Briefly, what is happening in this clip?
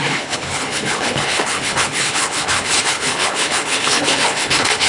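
Fingertips and knuckles rubbing over a sheet of paper, burnishing it against an inked feather beneath to pull a monoprint.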